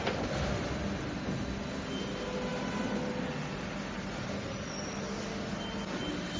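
Plastic injection moulding machine running through its cycle on a multi-cavity bottle-cap mould: a steady mechanical hum and rush, with a short thump near the end.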